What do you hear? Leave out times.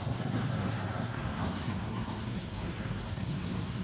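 Insects droning on one steady high-pitched tone, over a low, even background rumble, with a couple of faint ticks.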